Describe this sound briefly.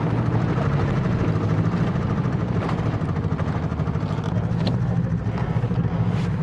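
Snowmobile engines running steadily, with a few short clicks over the top.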